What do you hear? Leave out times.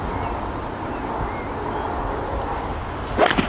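A golf club striking the ball from rough grass.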